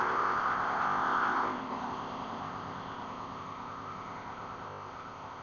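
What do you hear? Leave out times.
Yamaha R15 V3's 155 cc single-cylinder four-stroke engine heard from the rider's seat, revving up and easing off through the gears in traffic.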